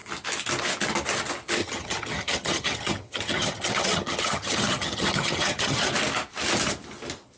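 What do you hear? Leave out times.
Scissors cutting open a crumpled brown paper mailer bag.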